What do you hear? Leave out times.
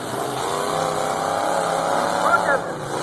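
Demolition derby cars' engines revving up and down again and again as they push and ram one another, heard over a steady crowd din, with a few sharp knocks of cars hitting.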